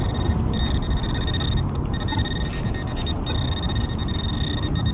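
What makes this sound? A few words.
pinpointer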